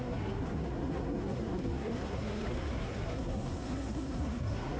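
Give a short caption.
Series 661 (EMD G16) diesel locomotive under way, heard from its cab: the two-stroke V16 diesel engine running steadily under the wheels rolling over the rail joints.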